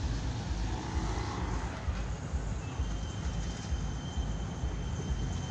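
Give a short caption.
Busy street traffic noise: vehicle engines running and passing with a constant low rumble.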